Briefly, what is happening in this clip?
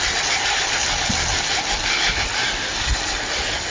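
Steady hiss of water jetting from a hose pushed into a drain pipe and spraying out, with a few soft thumps.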